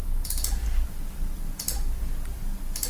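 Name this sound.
computer mouse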